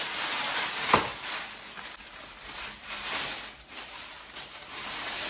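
Thin plastic bag rustling and crinkling as heads of bok choy are pulled out of it, with one sharp knock about half a second in.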